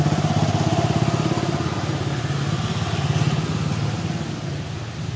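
A small engine running with a rapid, even beat, faint and growing fainter through the second half.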